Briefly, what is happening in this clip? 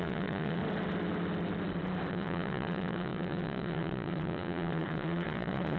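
Quadcopter's electric motors and propellers buzzing steadily in flight, the pitch drifting slowly up and down with throttle, close on the onboard camera's microphone under a steady rush of air noise.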